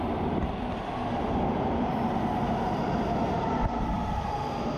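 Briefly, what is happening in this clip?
Los Angeles Metro Red Line subway train pulling into an underground station: a loud rumble.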